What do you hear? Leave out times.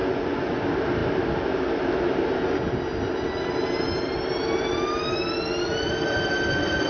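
ČD class 471 CityElefant double-deck electric multiple unit passing close along the platform track.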